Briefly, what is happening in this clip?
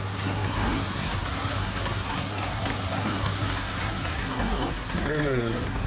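Tow truck's engine running at a steady idle, a constant low hum.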